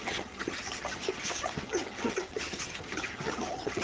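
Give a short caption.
Newborn puppies nursing from their mother: many small suckling clicks and smacks, mixed with little squeaks and whimpers.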